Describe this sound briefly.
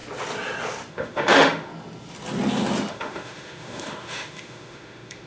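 Clicks, knocks and clunks of motorcycle parts and hand tools being handled during work at the rear of the bike.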